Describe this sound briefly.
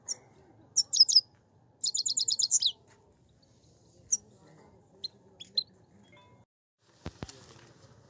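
Caged Himalayan (grey-crowned) goldfinch singing.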